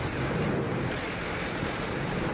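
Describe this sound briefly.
Industrial wood crusher running, shredding scrap wood planks into sawdust: a loud, steady grinding noise with a low hum underneath that does not let up.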